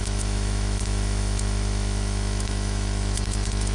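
Steady mains hum and static on the microphone, with scattered faint clicks of a computer mouse: a quick run of clicks at the start, single ones after about one and two seconds, and another cluster near the end.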